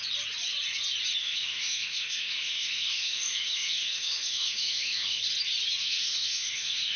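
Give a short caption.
A large flock of budgerigars chattering all at once: a dense, continuous high chirping that holds steady with no pauses.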